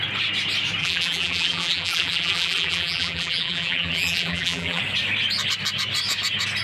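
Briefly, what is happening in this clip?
Budgerigars chattering and warbling without a break, a dense high twittering over a steady low hum.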